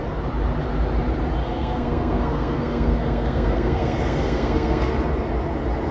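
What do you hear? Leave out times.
Steady low ambient rumble with a faint hum running through it.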